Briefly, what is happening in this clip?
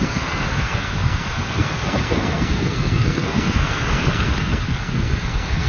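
Small sea waves breaking and washing up a pebbly sand shore.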